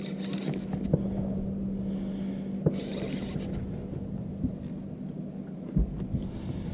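Steady electric hum of a boat's trolling motor, over wind rumbling on the microphone, with a few sharp clicks from the rod and reel being handled during the fight with a fish.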